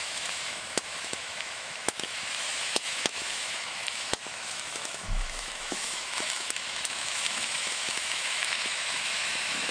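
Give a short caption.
Meat searing in a cast-iron Dutch oven over a campfire: a steady frying sizzle with frequent sharp pops and crackles.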